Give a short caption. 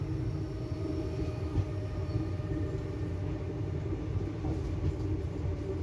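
Express passenger train running at speed, heard from inside a coach at an open doorway: a steady loud rumble of wheels on rail.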